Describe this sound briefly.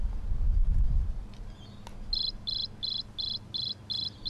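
Recorded cricket chirping from the sound chip in the last page of The Very Quiet Cricket.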